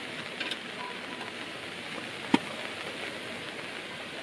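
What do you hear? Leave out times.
Steady rain falling, with a few louder single drops.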